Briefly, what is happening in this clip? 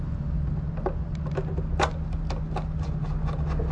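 Hand ratchet clicking in quick, irregular strokes while tightening Allen-head bolts on an engine's timing cover.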